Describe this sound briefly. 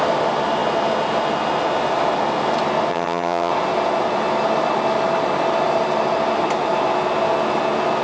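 Steady cockpit noise of an Airbus A340-300 in flight: an even rush of air with a constant hum and a few steady tones from the aircraft's air conditioning and engines, unchanging throughout.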